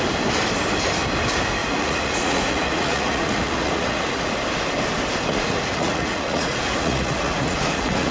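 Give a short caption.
Freight train of ballast side-dump cars rolling past, with a steady rumble and wheels clattering over the rail joints.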